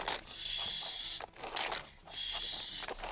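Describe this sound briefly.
Toy paint-shop playset spraying water onto a colour-changing die-cast car.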